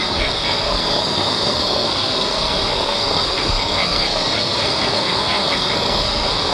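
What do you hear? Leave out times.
Outdoor ambience.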